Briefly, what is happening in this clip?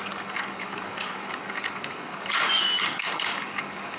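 Small metal pins, nuts and bolts clicking and knocking against the metal quick-coupler linkage of a 1/16-scale RC excavator as they are handled and fitted by hand.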